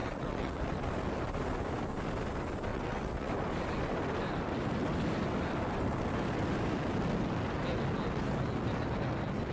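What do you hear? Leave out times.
Steady wind rushing over the microphone of a motorcycle in motion, mixed with the bike's engine and road noise.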